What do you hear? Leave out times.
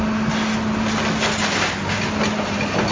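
Kobelco hydraulic excavator's diesel engine running steadily while its bucket tears into a building, with loud crunching and crashing of breaking debris several times.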